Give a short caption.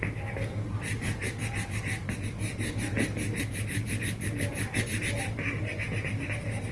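Yellow coloured pencil scratching on notebook paper in fast back-and-forth strokes as a drawing is shaded in, with several short pauses, over a faint steady low hum.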